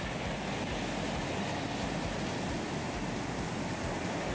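Ocean surf washing over and around shoreline rocks: a steady, loud rush of breaking whitewater.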